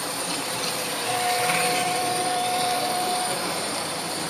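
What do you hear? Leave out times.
Model train rolling along the layout's track with a steady running rattle of wheels on rails.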